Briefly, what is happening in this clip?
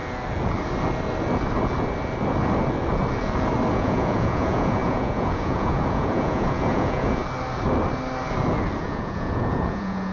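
Onboard sound of a radio-controlled model Cessna Cardinal in flight: a steady, high motor whine over heavy wind rush.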